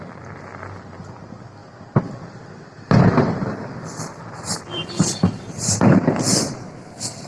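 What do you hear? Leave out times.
Aerial fireworks bursting: several sharp bangs.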